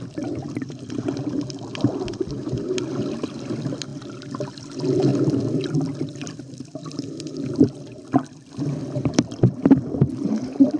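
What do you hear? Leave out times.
Water sloshing and gurgling.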